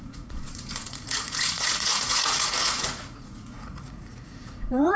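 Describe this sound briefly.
Hockey card packs being handled and torn open: a run of crinkling rustles and short rips.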